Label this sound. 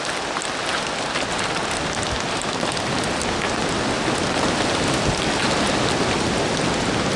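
rain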